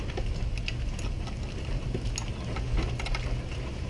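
A wrench on metal bolts, giving scattered, irregular clicks and ticks as the bolts are snugged down, over a low steady hum.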